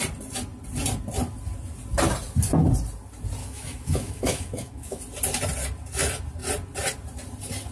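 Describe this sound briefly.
XPS foam pieces being handled and trimmed by hand with a knife: irregular knocks and scraping.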